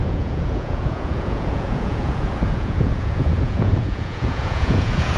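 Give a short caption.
Sea surf washing over a rocky shore, with wind buffeting the microphone.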